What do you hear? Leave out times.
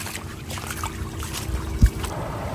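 Shallow rainwater runoff flowing and rippling along a flooded dirt track, with wind rumbling on the microphone.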